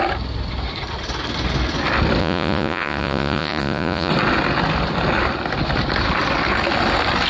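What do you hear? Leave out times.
Skateboard wheels rolling on street asphalt.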